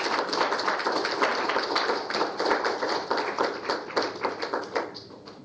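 Audience applauding, a dense patter of claps that thins out and fades about five seconds in.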